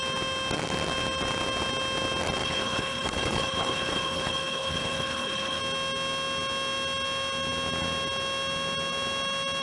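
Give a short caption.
Robin DR400 light aircraft's piston engine and propeller at full takeoff power during the takeoff roll, heard as a steady, even-pitched whine and hum over a noise bed.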